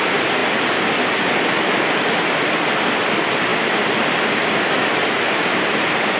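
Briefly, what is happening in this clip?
Dry Falls, a waterfall on the Cullasaja River, pouring over a rock ledge: a steady, loud, even rush of falling water.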